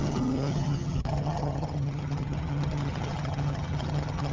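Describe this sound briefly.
Rabeneick LS175 motorcycle's Sachs two-stroke single-cylinder engine running while riding, its pitch rising and falling with throttle. A few knocks come first.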